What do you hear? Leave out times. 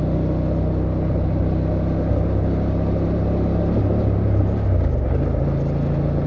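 Honda XL750 Transalp's 755 cc parallel-twin engine accelerating through the gears.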